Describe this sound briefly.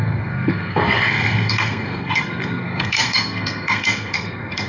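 Irregular metallic clinks and ticks of a wrench and socket working on the timing belt tensioner bolt as it is tightened.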